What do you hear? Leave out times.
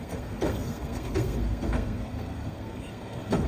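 Mack LR front-loader garbage truck working at the curb: the engine and hydraulics hum steadily under repeated clanks and air hisses from the Curotto Can arm.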